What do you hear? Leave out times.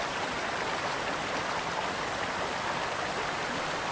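Small waterfall cascading over stepped rock ledges into a shallow stream: a steady, even rush of water that does not change.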